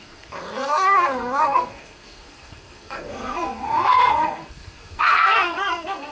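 A small dog's play-growling while wrestling: three drawn-out, warbling growl-whines, each a second or two long, with the last the loudest.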